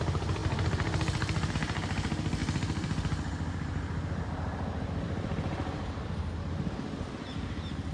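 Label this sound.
rumble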